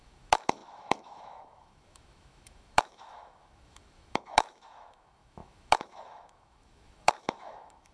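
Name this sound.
pistol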